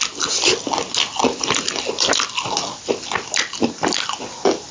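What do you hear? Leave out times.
Two people chewing and biting into fried whole chicken and raw cucumber slices close to the microphone: a dense, unbroken run of crisp crunches and wet chewing.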